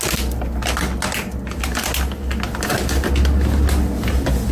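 Crinkly plastic snack bag being handled: a run of sharp crackles and taps over a low steady hum.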